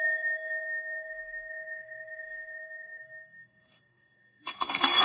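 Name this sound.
singing bowl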